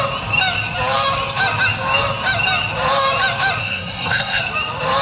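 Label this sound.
geese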